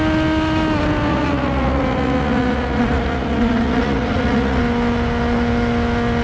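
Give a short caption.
Sport motorcycle engine heard from on board at speed on a race track.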